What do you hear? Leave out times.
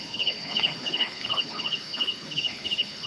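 Crickets chirping steadily.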